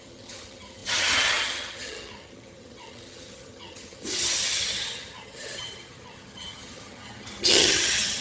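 A man breathing hard through a heavy set of barbell back squats: three sharp, noisy breaths about three seconds apart, one with each rep.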